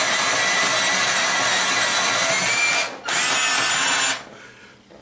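Afmat fully automatic electric pencil sharpener grinding an extra-thick drawing pencil: a steady motor-driven grind that breaks off for a moment about three seconds in, runs about another second, then stops with the point finished.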